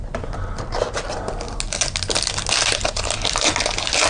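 Foil wrapper of an Upper Deck hockey card retail pack being pulled from the box and torn open by hand: crinkling and crackling that gets louder and busier in the last couple of seconds as the wrapper tears.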